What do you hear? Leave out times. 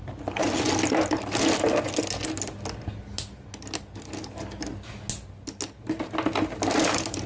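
Slate pencils clicking and clattering against one another as a hand picks through a cardboard box full of them: scattered single light clicks.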